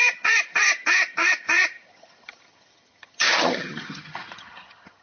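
Hand-blown duck call sounding a quick run of six quacks, about three a second, followed about three and a half seconds in by a single loud shotgun blast that echoes away.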